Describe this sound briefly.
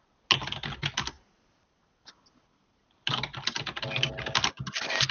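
Typing on a computer keyboard.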